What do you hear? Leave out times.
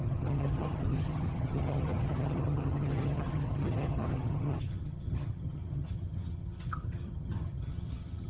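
Inside a JNR 455-series express-type electric train running on rails: a steady low rumble with scattered clicks from the wheels over the track.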